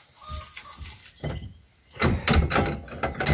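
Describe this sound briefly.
Steel sockets and a threaded bearing-press tool clinking and rattling as they are handled on the tool's stud: a few faint knocks.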